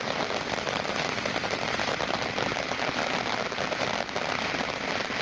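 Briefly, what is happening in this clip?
Ground firework fountain (World Class Fireworks 'Reaper') spraying sparks with a steady, dense hiss and crackle.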